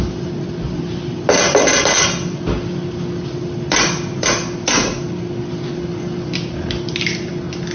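Eggs being tapped and cracked on the rim of a stainless steel mixing bowl: a quick cluster of knocks about one and a half seconds in, then three sharp single taps about half a second apart a little later.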